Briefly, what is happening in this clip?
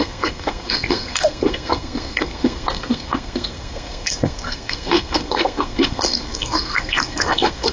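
A person chewing and biting raw sea bass sashimi close to the microphone.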